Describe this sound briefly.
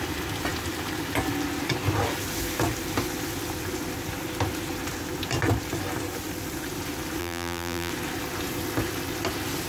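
Spiced sauce simmering and bubbling in a frying pan, a steady low hiss and bubble.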